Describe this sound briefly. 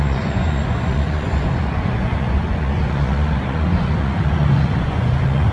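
Steady low rumble of background noise.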